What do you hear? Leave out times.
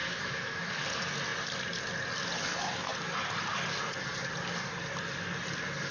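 Handheld shower sprayer running steadily, water spraying through wet hair and splashing into a salon shampoo basin while fingers work the hair.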